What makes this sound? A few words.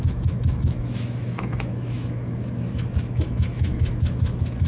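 ink blending tool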